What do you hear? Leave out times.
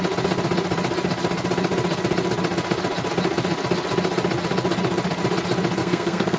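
CNY portable computerized embroidery machine running steadily, its needle stitching rapidly with a constant motor hum while the embroidery unit drives the hoop through the design.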